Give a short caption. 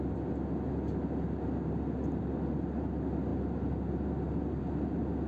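Steady cabin noise of an Airbus A319 in flight, heard from inside the passenger cabin: an even, low drone of jet engines and airflow that holds at one level throughout.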